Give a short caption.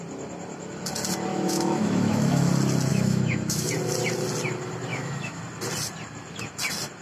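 Stick (MMA) arc welding.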